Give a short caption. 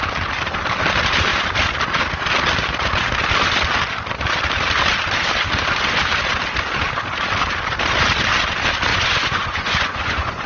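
Steady wind rushing and buffeting over the microphone of a motorcycle at highway speed, with a low rumble of engine and road beneath it.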